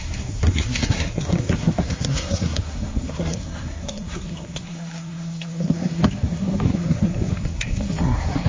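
Wind-driven water lapping and knocking against the hull of a small aluminium boat, with many short irregular taps, and a steady low hum that starts about three and a half seconds in.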